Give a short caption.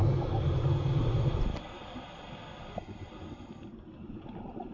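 Muffled underwater sound of a person breathing through a snorkel.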